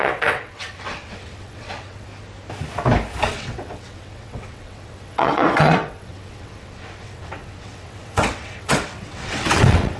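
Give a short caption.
Belongings and cardboard boxes being handled during unpacking.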